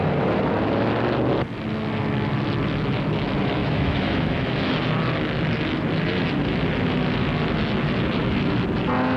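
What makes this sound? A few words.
race car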